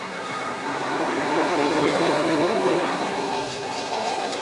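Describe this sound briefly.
Gornergrat Bahn electric rack-railway train passing close by, its running noise growing as it approaches and staying loud and steady while the carriages go past.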